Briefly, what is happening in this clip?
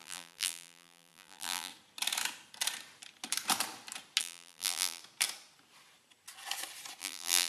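Lipsia Addi 7 mechanical adding machine with printing mechanism clattering in repeated clusters of sharp metal clicks and clacks as its side print lever is pulled and its number slides are set, each lever pull printing a line on the paper tape.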